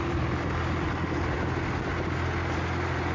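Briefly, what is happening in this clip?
Swaraj 735 tractor's three-cylinder diesel engine running steadily, heard from the driver's seat.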